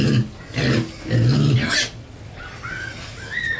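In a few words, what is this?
pig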